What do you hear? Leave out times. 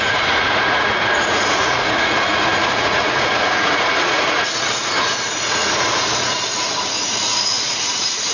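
GB Railfreight Class 66 diesel locomotive running through at speed and passing close by with a whine that rises slightly.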